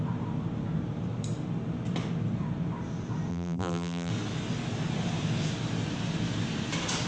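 Steady low roar of a glassblowing gas burner, with a few sharp clicks and taps scattered through it.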